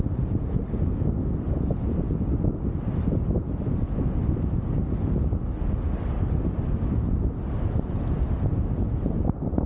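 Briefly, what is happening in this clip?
Wind buffeting the microphone of a helmet-mounted camera on a moving bicycle, a loud steady low rumble.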